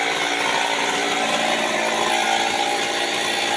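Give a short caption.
Stihl MS 382 two-stroke chainsaw running steadily.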